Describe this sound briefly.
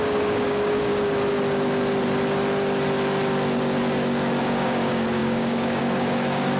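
Inboard engine of a small open race boat running steadily at speed.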